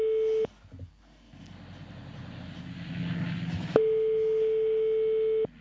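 Telephone ringback tone over the phone line as an outgoing call rings at the far end: a steady mid-pitched tone that ends just under half a second in, then after a pause of about three seconds sounds again for about a second and a half. Faint low murmur in the pause.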